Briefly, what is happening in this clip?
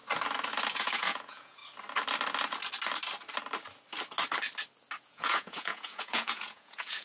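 Phillips screwdriver and small screws clicking, scraping and rattling against a plastic grille as a letter insert is screwed in from the back, in irregular bursts of ticks.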